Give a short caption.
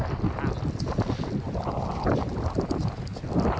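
Strong gusty wind buffeting an action camera's microphone.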